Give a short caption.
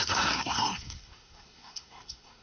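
A Shiba Inu and another dog play-fighting on gravel: scuffling and dog play noises in irregular bursts.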